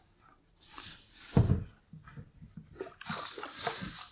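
Boiling water sloshing inside a small oak barrel as it is tipped and rocked, with a loud wooden knock about one and a half seconds in. From about three seconds in, a strong hiss of steam escaping past the bung, the first burst of pressure from the hot water heating the air inside the sealed barrel.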